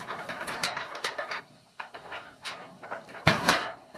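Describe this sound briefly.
Corrugated metal roofing sheets rattling and clattering as they are handled and carried, in a run of sharp clicks and noisy bursts.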